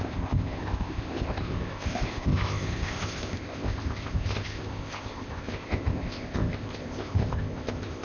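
A log flume boat floating along its water channel: a steady rush of flowing water against the boat, with wind buffeting the microphone.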